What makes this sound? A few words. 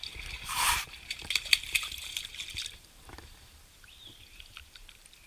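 wading water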